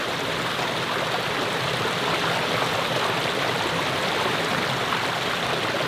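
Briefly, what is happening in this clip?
Mountain valley stream flowing over rocks and small tiered drops, a steady, even rush of water.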